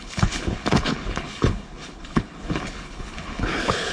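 Footsteps through dense leafy undergrowth, a handful of irregular steps with plants brushing and rustling against the legs.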